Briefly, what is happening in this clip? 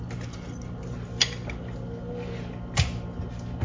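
Lemon juice dripping from a handheld lemon squeezer into a pan of melted butter.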